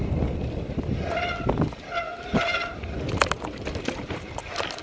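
Mountain bike rattling and clicking over a rocky, wet trail, with two steady, pitched brake squeals, the first about a second in and the second, longer one about two seconds in.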